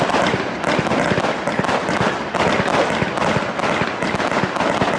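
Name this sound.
fireworks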